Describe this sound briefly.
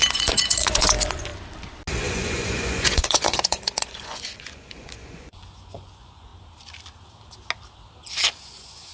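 Hard plastic cracking and snapping as it is crushed under a car tyre.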